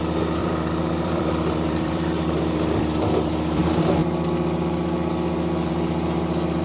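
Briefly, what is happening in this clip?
John Deere 1025R compact tractor's three-cylinder diesel engine running at a steady speed while mowing.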